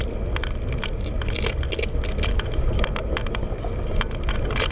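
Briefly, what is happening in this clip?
Underwater among a pod of spinner dolphins: dense trains of sharp clicks, bunching into quick buzzes a few times, over a steady low rumble of water flow.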